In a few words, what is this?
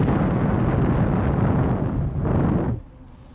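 wind noise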